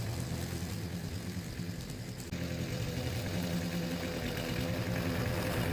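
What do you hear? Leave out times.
Briggs & Stratton single-cylinder engine on a walk-behind lawn mower running steadily while cutting grass, its level rising and falling as the mower is pushed along.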